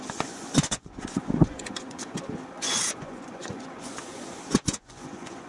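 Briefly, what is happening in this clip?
Aluminium sheet panel being handled against a workbench: scattered clicks, knocks and a few short bursts of noise.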